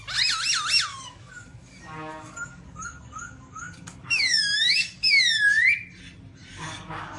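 Black-throated laughingthrush singing loud, varied whistled phrases. A quick run of three looping whistles comes about half a second in, then softer short notes and a buzzy note. Two loud swooping whistles follow around the middle, and more buzzy notes near the end.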